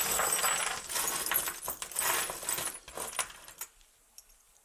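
Loose metal screws, bolts, nuts and washers clattering and jingling as hands rummage through a pile of hardware on a workbench. The rummaging stops about four seconds in, leaving a few faint clicks.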